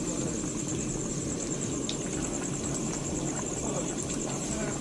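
Chicken curry boiling in a large iron kadai over a gas burner, with a steady, evenly pulsing high-pitched insect trill above it.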